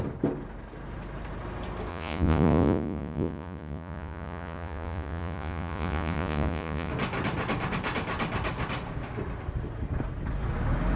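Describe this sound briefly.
Deutz DX 4.50 tractor's air-cooled diesel engine running steadily, with a held whine as the front loader works.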